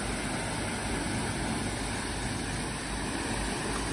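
Steady rush of turbulent water pouring out below a dam's gates, an even noise heavy in the low end.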